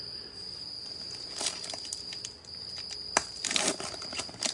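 Foil trading-card pack wrapper crinkling and tearing open in several short bursts, loudest near the end, over a cricket's continuous high trill.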